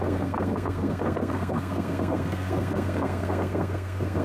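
Small boat's outboard motor running at a steady low hum under way, with water slapping irregularly against the hull and wind buffeting the microphone.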